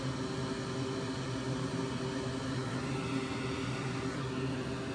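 Steady electric fan or blower hum with a constant low drone, running evenly throughout.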